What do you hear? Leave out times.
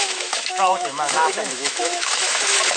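Wooden sticks and firewood bundles knocking and clattering in a series of sharp knocks.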